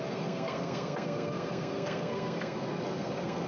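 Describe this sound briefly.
Steady rumble and hiss inside the cabin of an Airbus A380 taxiing after landing.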